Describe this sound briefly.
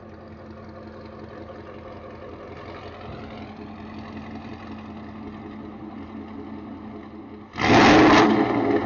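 First-generation Ford Raptor's 6.2-litre V8 through a Corsa Extreme exhaust.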